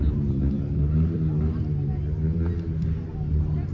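Wind rumbling on the phone's microphone, a strong low rumble throughout, with a low voice faintly underneath.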